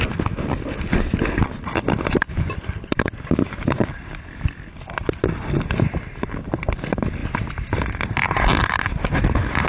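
Firefighter's turnout coat and breathing-apparatus hose rubbing and knocking against a body-worn camera as he moves, an irregular run of scrapes and thumps.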